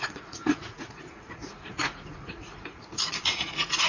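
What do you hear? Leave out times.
Metal spoon clinking and scraping against ceramic bowls in scattered faint clicks.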